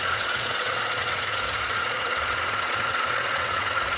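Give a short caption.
Hand-held immersion (stick) blender running steadily in a tall beaker with a continuous motor whine. It is whipping egg yolk into mayonnaise as melted ghee is poured in.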